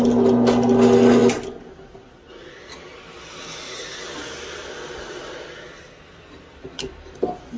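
Drill press motor running with a steady hum, its bit in a wooden handle scale; the hum cuts off abruptly about one and a half seconds in. A quieter hiss follows, with a few light knocks near the end.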